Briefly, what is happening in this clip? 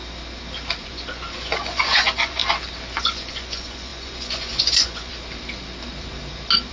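Scattered light clicks and rustles of metal chopsticks and lettuce leaves as a lettuce wrap is put together.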